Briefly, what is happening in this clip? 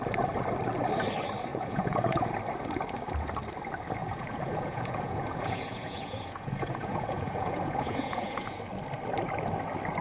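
Underwater sound heard through a GoPro's waterproof housing: a steady muffled water rumble.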